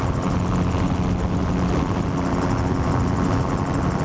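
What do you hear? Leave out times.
Gyrocopter's engine and pusher propeller running steadily in level flight, a constant drone heard from the open cockpit.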